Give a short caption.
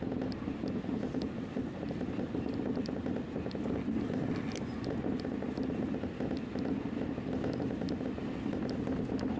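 Electric commuter train running at speed, heard from inside behind the driver's cab: a steady rumble of wheels on rails and running gear, with scattered clicks throughout.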